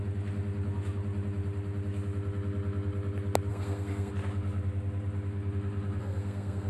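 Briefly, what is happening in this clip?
A steady low mechanical hum, like a small engine idling.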